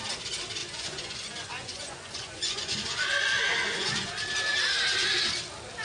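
A horse whinnying: one long call that starts about three seconds in and lasts a little over two seconds.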